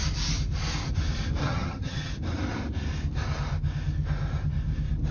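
Men breathing hard in short, quick breaths, about three a second, from the exertion of a fist fight, over a steady low hum.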